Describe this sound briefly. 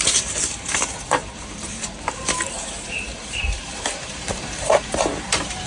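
Paper being handled and shifted on a plastic paper trimmer.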